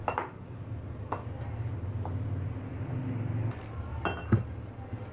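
Metal spoon scraping and clinking against a white bowl while stirring a dry flour mix, with separate clinks every second or so and a sharper, ringing clink about four and a half seconds in. A steady low hum runs underneath.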